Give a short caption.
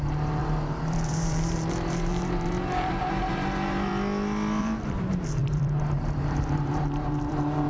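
Peugeot 106 four-cylinder track-car engine on Jenvey individual throttle bodies, heard from inside the cabin, pulling hard under full throttle. Its pitch climbs steadily through each gear and drops sharply at each gear change, several times.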